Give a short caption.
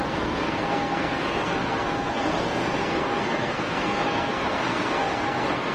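Steady, loud ground noise of a Boeing 787-8 airliner being towed by a tug.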